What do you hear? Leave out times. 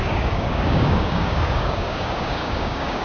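Ocean surf breaking on a beach, a steady rush of waves, with wind buffeting the microphone.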